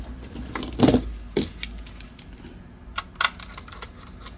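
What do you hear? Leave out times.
Small irregular clicks and taps of a Logitech G Pro Wireless mouse being taken apart by hand: a pick and a screwdriver working on its plastic shell and screws, and tiny parts set down.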